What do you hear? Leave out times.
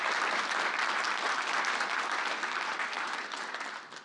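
Audience applauding.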